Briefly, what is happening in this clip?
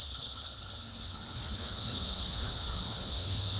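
A chorus of periodical cicadas (Brood X) in the trees.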